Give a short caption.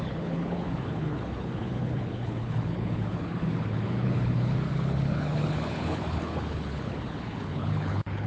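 Road traffic going by: a steady run of engine and tyre noise that swells and eases as vehicles pass.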